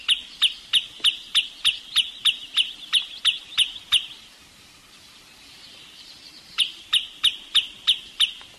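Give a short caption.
Wood sandpiper calling.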